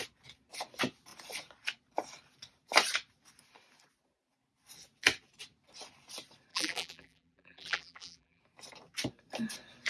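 Paper banknotes and cash envelopes being handled: irregular short rustles and sharp crinkles, several a second, with a brief pause near the middle.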